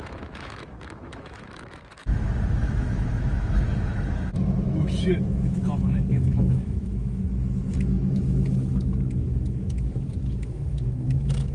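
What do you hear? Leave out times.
Road and engine noise from vehicles driving: quieter.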